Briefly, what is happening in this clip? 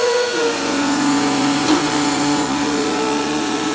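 Bagless upright vacuum cleaner running over a shag rug.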